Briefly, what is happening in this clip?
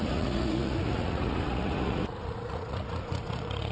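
A motorcycle engine accelerating close by.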